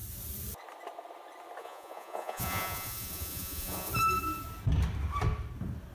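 Raw burger patties sizzling on a grill grate over hot wood-stove coals, then the stove's door swung shut: a ringing metallic clang about three and a half seconds in and a heavy thump a moment later, followed by a couple of smaller knocks.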